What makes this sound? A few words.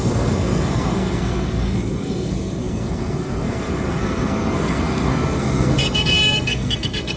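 tractor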